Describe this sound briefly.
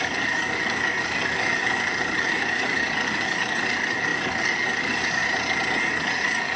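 Truck-mounted borewell drilling rig running while drilling, its rod turning in the hole as air blows rock cuttings and dust out: a loud, steady machine noise with a high whine over it.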